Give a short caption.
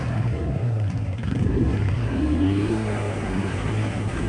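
Quad ATV engines running and revving as the quads churn through shallow water and broken pond ice, with water splashing.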